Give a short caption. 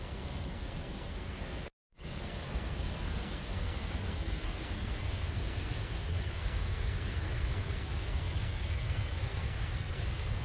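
Steady rushing roar of a river waterfall.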